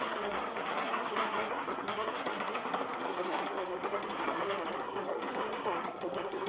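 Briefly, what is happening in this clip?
A B&M wing coaster train being hauled up the chain lift hill: a steady, rapid mechanical clatter of the lift chain and the ratcheting anti-rollback dogs, unbroken throughout.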